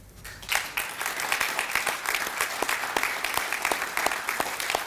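Audience applauding, many hands clapping at once; the applause starts about a second in and keeps going steadily.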